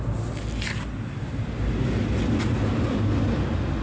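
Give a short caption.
Car interior noise.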